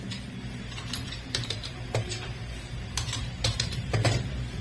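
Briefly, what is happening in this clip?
Computer keyboard typing: scattered, irregular keystrokes as a word is typed, deleted and retyped, over a steady low hum.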